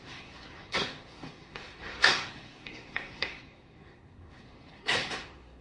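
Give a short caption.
Thin cardboard from toilet-paper roll tubes being torn by hand into small pieces.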